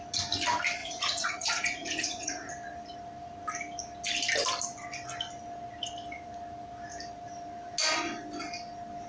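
Water splashing and dripping in bursts as small brass vessels are washed and rinsed by hand in basins, with a louder sudden splash about seven and a half seconds in. A faint steady hum lies underneath.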